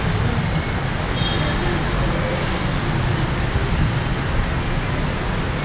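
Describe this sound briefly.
Busy city road traffic: a steady mix of cars, buses and motorcycles.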